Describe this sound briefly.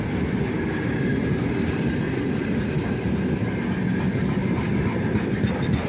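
Freight train of open-top gondola wagons rolling past at speed: a steady rumble and clatter of wheels on the rails.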